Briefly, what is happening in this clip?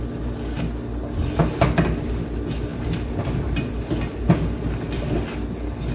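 A silicone spatula stirring shell-on prawns in a small saucepan: soft scraping with a few light knocks against the pan, over a faint steady low hum.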